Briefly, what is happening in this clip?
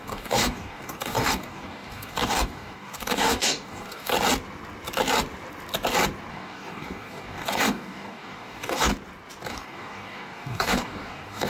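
A knife chopping fresh herbs on a wooden cutting board.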